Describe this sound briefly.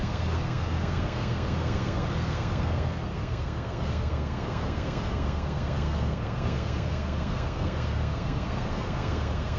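Tour boat's engine running steadily under way, with a low drone, while wind rushes across the microphone.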